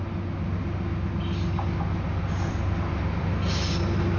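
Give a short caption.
A JNR Class DE10 diesel-hydraulic locomotive hauling a container freight train, approaching and passing close by. The steady drone of its diesel engine grows louder throughout.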